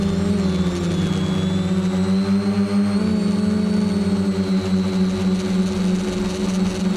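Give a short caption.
Quadcopter's electric motors and propellers droning, picked up by the camera on the craft, with a thin high whine over a steady hum whose pitch wavers with the throttle.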